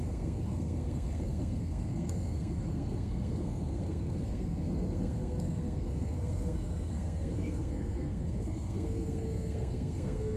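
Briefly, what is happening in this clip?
Jet airliner cabin noise during the final approach and landing.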